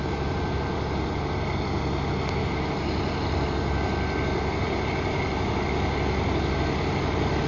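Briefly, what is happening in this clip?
TGM23V48 diesel shunting locomotive running steadily as it hauls hopper wagons, growing louder as it approaches.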